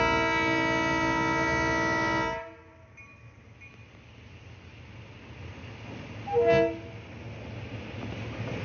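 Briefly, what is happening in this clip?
Diesel locomotive air horn sounding the grade-crossing signal as a freight train approaches.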